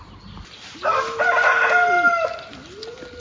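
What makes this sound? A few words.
rooster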